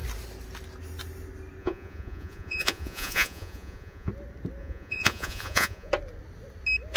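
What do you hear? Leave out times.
Handheld paint thickness gauge giving short high beeps at irregular intervals as its probe is pressed against the car's painted body panels. Sharp clicks and knocks of handling come in between, over a steady low rumble.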